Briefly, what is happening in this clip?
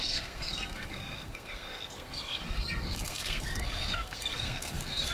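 Birds calling all through, many short squawks and chirps one after another, over a steady low rumble.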